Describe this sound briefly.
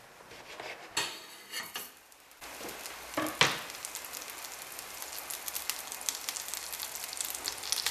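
Bread cubes sizzling in melting butter in a stainless steel frying pan.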